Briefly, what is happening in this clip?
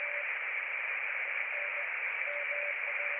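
Morse code from a 300 mW Pixie QRP transmitter on 40 metres (7.023 MHz), heard on a distant shortwave receiver: a single tone keyed on and off in groups of dots and dashes with pauses between, under steady loud band hiss. It is a weak signal arriving over a long path, readable above the noise.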